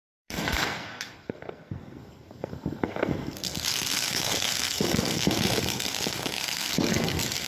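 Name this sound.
fireworks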